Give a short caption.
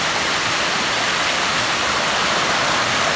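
Mountain brook swollen with snowmelt, rushing steadily over rocks in white water.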